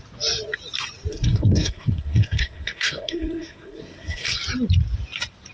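Scattered clicks and rustles with a few soft thuds as bamboo sticks are worked into mud and water hyacinth at the water's edge.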